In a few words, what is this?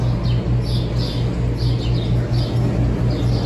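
bird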